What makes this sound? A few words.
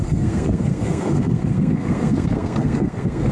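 wind noise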